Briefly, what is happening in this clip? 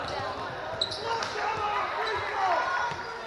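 Gym sound of a basketball game: the ball bouncing on the hardwood court and sneakers squeaking briefly, under steady chatter and calls from many players and spectators, all echoing in a large hall.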